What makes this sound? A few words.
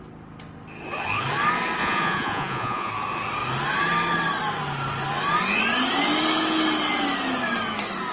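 stand mixer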